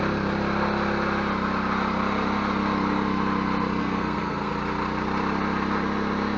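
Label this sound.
rotary tiller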